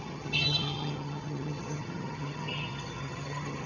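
Street traffic: a short, high-pitched vehicle horn toot about half a second in and a briefer, fainter one a couple of seconds later, over a steady low engine hum.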